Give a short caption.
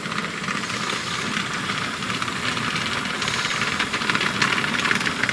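Model trains running on the layout's track.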